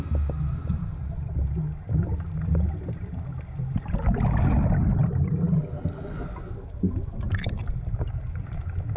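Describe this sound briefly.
A scuba diver's exhaled bubbles gurgling out of the regulator, heard underwater.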